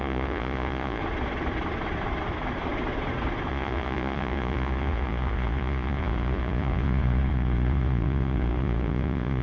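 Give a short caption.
Steady road and engine rumble of a vehicle driving along a town street.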